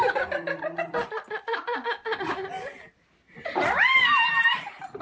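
A person laughing in quick bursts, then an excited small dog whining: one high whine that rises and is held for about a second.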